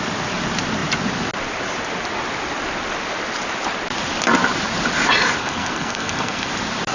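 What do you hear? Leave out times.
Steady rushing water noise.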